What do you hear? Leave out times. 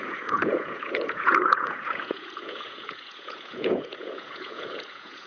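Water heard through an underwater camera.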